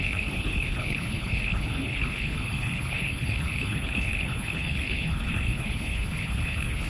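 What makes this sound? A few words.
frog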